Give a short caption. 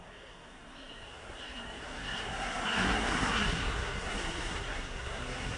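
Amtrak Crescent passenger train approaching and running past at speed.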